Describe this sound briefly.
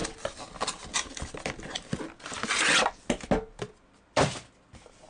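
A cardboard hockey card box being opened by hand: cardboard scraping, tearing and sliding as the inner box is pulled out.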